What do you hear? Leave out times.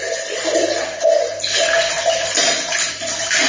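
Water running steadily from a tap into a kitchen sink.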